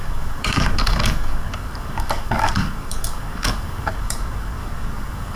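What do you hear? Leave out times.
Computer keyboard clicking in irregular bursts of several quick key presses, with short pauses between the bursts.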